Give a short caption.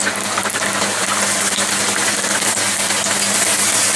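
A samosa deep-frying in hot oil in a kadai: a steady sizzle of bubbling oil with many fine crackles.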